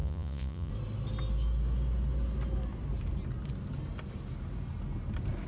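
Car driving noise heard from inside the cabin: a low engine and road rumble that swells about one and a half seconds in and eases off after.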